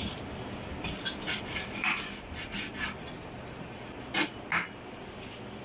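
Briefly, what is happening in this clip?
Knife sawing through a press-toasted sandwich with a rasping scrape.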